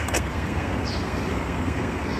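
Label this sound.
bird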